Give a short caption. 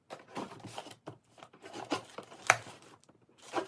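Cardboard shipping box being opened with a knife: the blade slits the packing tape, and tape and cardboard tear and scrape in irregular bursts.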